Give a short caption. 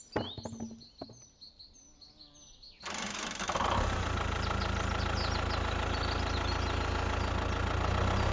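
Tractor engine running steadily with a low hum.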